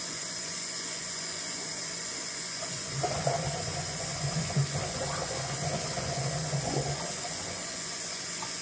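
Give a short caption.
Kitchen faucet running into a stainless steel sink.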